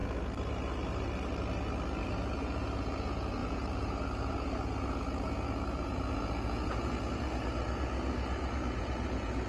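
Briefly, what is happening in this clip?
Diesel engine of a JCB Loadall telehandler working under load with a reversing alarm beeping steadily.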